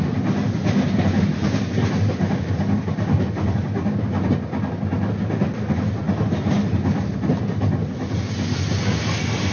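Model train running along the layout's track: a steady low rumble with fine rapid rail clicks. A hiss rises in near the end.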